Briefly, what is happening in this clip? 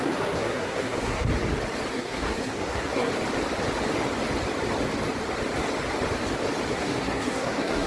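Heavy rain falling steadily, an even hiss of rain.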